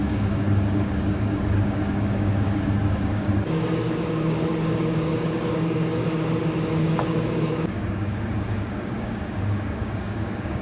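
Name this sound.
frying pan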